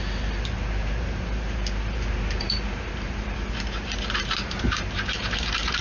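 Light metallic clicking and clinking of small injection-pump parts handled by hand on the bench. A few scattered clicks at first, then a busy, irregular run of clicks from about three and a half seconds in.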